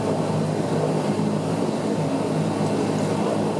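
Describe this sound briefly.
Bombardier Dash 8-100's Pratt & Whitney Canada PW120-series turboprop and propeller running at low taxi power, a steady drone with a humming tone, heard from inside the cabin beside the engine.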